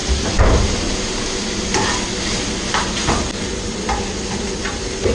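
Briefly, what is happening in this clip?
A metal spoon stirring and clinking in a glass mug of coffee.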